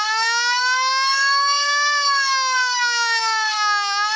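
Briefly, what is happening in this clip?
Helin VS1 electric motor siren wailing.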